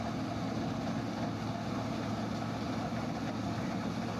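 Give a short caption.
New Holland 8070 combine harvester running steadily while harvesting, a constant engine drone with no letup.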